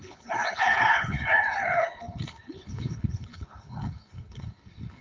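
A rooster crows once, a call of about a second and a half that falls in pitch at its end. Low, regular thumps of walking footsteps run underneath.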